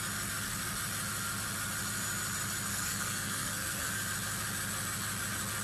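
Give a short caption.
Straight-piped 6.0L Powerstroke V8 turbo-diesel in a Ford F-250, idling steadily and loudly through its open exhaust, still cold from a cold start.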